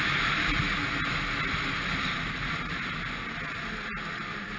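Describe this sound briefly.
Ski-Doo MXZ 600 snowmobile's two-stroke engine running under way, its pitch rising and falling as the throttle changes, over a steady hiss of track and snow.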